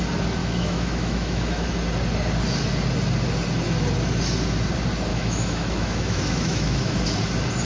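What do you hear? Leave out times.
Steady low hum and rumble of background noise, with a few faint light clicks.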